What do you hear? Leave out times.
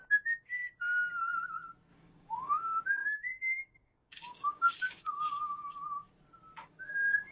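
A person whistling a tune in four or five phrases, many notes swooping up into a held note, with short gaps between phrases.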